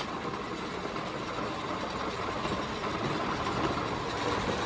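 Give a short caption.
Gear hobbing machine running, its hob cutting helical teeth into a metal gear blank.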